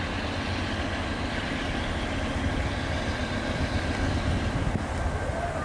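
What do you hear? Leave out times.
BNSF diesel locomotives hauling a double-stack intermodal freight train as it approaches, with a steady low engine rumble.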